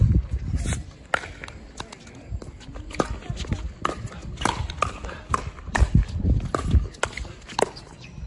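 Pickleball rally: paddles striking the plastic ball in a quick exchange of sharp pops, with bounces on the hard court and footsteps between them. A low rumble sits under it near the start and again about six seconds in.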